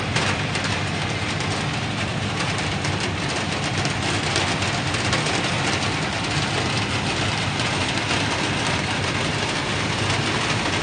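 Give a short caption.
Steady rain falling on a rooftop and its metal ductwork: an even hiss with a low rumble underneath.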